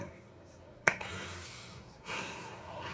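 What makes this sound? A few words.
human voice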